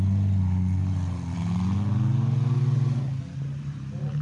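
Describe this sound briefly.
Several demolition derby car engines running and revving together, their notes rising and falling as the cars accelerate and ease off.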